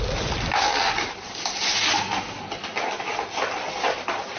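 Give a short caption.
Cardboard box of dessert mix being torn open by hand.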